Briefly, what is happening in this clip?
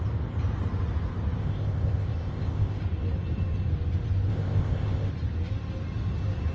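Freight train cars of an intermodal train with auto racks rolling past: a steady, even rumble of wheels on rail.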